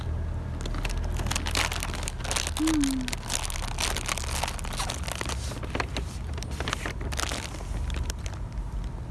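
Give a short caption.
Chewing and crunching on crispy rolled chili corn chips (Turbos Flamas), in irregular crackly bites, over a steady low rumble.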